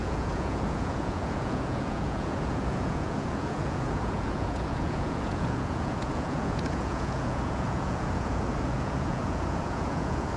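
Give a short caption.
Creek water flowing steadily in the current, a constant even rush with no breaks.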